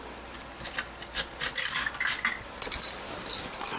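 A ring of metal measuring spoons jingling and clinking as it is handled, in a quick cluster of bright clicks that is loudest about halfway through.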